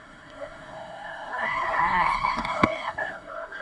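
Several rafters whooping and yelling together as the raft runs a whitewater rapid. Their voices build to a peak about two seconds in, then one long call falls away, and a sharp knock or splash comes near three seconds in.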